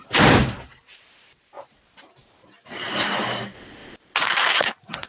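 Microphone handling noise while wired earbuds with an inline mic are being fitted: a loud thump about half a second in, a stretch of rustling, then a louder scraping burst and several quick clicks near the end.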